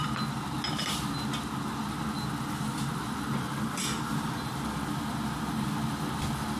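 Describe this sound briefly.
Fruit-jam syrup boiling and bubbling in a stainless steel frying pan, a steady sizzling rumble, with a few sharp clinks against the pan.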